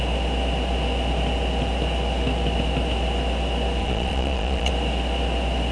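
Steady background hiss and low electrical hum with a thin high whine, the noise floor of a desk microphone recording, with one faint click about four and a half seconds in.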